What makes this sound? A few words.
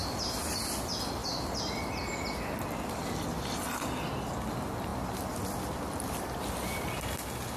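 bird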